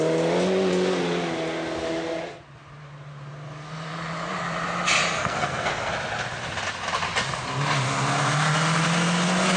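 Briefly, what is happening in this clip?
Rally cars at full speed on a gravel stage, three passes cut together: Mitsubishi Lancer Evolution and Subaru Impreza WRX turbocharged four-cylinder engines revving up and down through the gears, with tyres skidding and spraying gravel.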